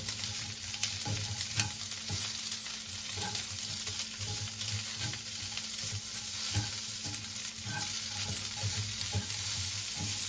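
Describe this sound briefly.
Green beans and ham sizzling in a nonstick frying pan, stirred with a plastic slotted spatula that knocks and scrapes against the pan.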